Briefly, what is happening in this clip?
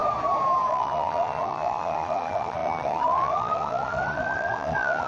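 Sirens sounding for an earthquake-and-tsunami drill.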